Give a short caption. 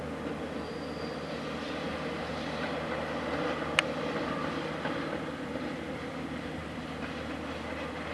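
Two-section electric locomotive running in the distance, a steady mechanical hum with a few held tones over even rail noise.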